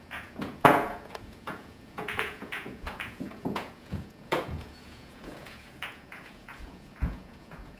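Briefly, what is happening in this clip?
Pool balls clacking against one another as they are gathered and set into the rack, with many irregular sharp knocks.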